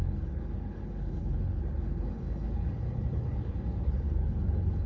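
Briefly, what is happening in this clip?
Inside a Volvo 8900 B7RLE city bus on the move.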